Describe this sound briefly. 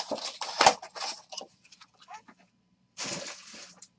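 Foil packs of 2019 Bowman Chrome baseball cards being torn open and crinkled, with the cards handled. The sound comes in irregular bursts of tearing and crackling with short pauses between.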